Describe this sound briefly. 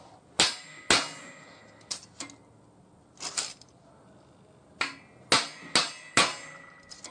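Hammer striking the 6 mm steel plate top of a welding table: sharp metallic clangs with a short ring. A few scattered knocks come first.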